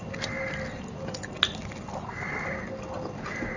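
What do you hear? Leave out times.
A person chewing and biting mouthfuls of aloo paratha, a potato-stuffed flatbread, with soft mouth sounds and a few sharp clicks.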